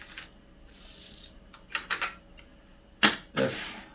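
Handling noise at a workbench: a faint rustle of a small plastic bag of heat-set inserts, then a few small clicks and two louder knocks as 3D-printed plastic parts are picked up and set down on the wooden bench, the loudest in the last second or so.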